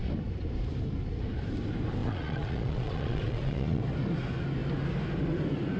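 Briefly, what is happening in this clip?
Off-road pickup's engine revving hard and holding high revs under heavy load as it claws up a muddy slope, wheels spinning and flinging mud.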